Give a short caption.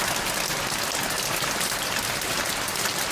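Steady rain falling: an even hiss of water with many small, sharp drop ticks scattered through it.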